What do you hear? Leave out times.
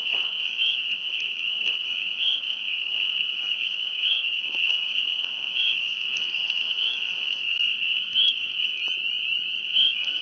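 A dense chorus of spring peepers: many frogs giving short, rising, high peeps over one another without a break.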